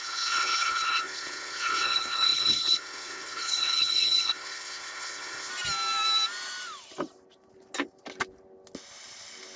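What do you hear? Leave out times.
Dremel rotary tool running at high speed, cutting a slot into the head of a sheared M3 bolt; its high whine shifts in pitch a few times as it cuts.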